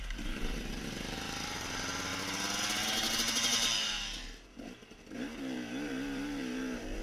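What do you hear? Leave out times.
Enduro dirt bike engine revving hard under load on a steep hill climb, its pitch rising and falling with the throttle.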